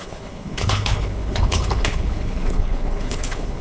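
Typing on a computer keyboard: a run of irregularly spaced keystrokes as a short word is typed.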